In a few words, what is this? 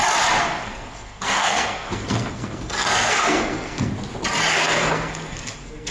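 shovel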